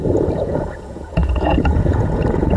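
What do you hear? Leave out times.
Scuba diver breathing through a regulator underwater.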